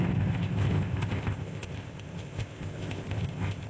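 Vehicle engine and tyres on a rough gravel road, heard inside the cabin: a steady low rumble with scattered rattles and knocks from the bumpy surface.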